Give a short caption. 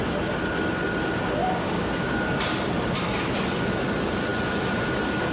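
Tire strip-cutting machine running steadily, its shaft spinning a stack of rubber tire rings against the cutter: a loud, even mechanical clatter with a thin high whine and scattered clicks.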